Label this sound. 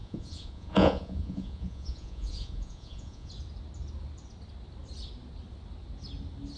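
cup and saucer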